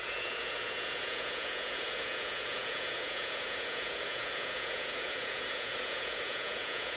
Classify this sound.
Sound effects > Objects / House appliances